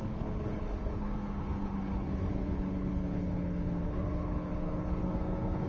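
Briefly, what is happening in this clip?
Motorcycle engine running under way at a steady road speed, over a constant rush of wind and road noise.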